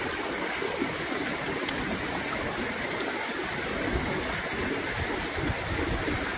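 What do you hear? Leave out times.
Steady rush of a shallow stream running over rocks, with a few faint clicks.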